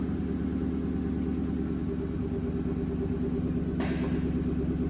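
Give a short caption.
A 2003 Ford Mustang GT's 4.6-litre V8 cold-starting.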